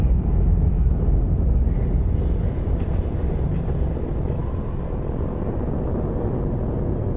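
A steady low rumbling drone with no distinct events, easing slightly in level about two and a half seconds in.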